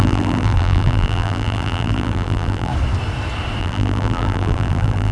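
Ford Mustang GT's V8 engine rumbling at low speed while the car creeps and maneuvers into a parking spot. It is loudest right at the start, then settles to a steady low rumble.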